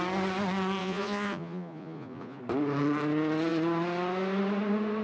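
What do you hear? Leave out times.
Rally car engines revving hard through the gears as the cars pass one after another: rising engine notes broken by short drops at each upshift.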